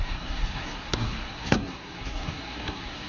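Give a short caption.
Small flathead screwdriver working the plastic locking tab of the fuel pump module's wiring connector.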